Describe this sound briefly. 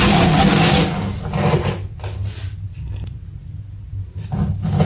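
Round bristle brush scrubbing the floor of a spa bath in rapid back-and-forth strokes.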